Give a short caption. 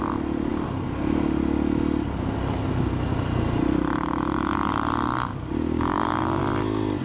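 Honda XLR250 single-cylinder four-stroke enduro engine, heard from the rider's seat, under way. Its pitch climbs repeatedly as the throttle opens and drops back as it closes or shifts gear.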